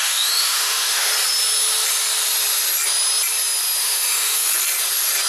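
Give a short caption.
Angle grinder with a nearly worn-out flap disc grinding the corners of a steel drawbar.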